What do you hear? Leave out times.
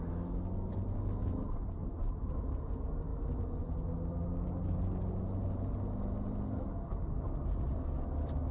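Steady engine and road rumble of a moving car, a dense low drone with the engine note shifting a few times.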